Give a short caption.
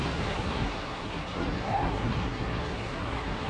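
Wind buffeting the microphone over the steady wash of waves and surf at an ocean inlet.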